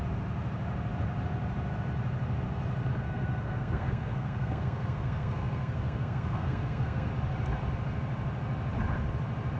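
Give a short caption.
YR-2000 series diesel railcar running, heard from inside the car: a steady low drone of engine and wheels on rail.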